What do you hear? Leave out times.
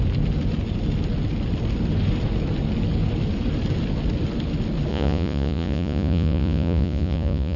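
Steady road and engine noise inside a car driving through heavy rain on a wet highway, with rain and tyre hiss.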